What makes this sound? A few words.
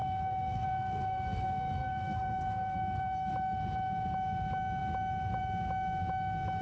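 level crossing alarm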